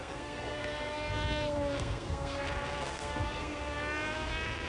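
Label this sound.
RC plane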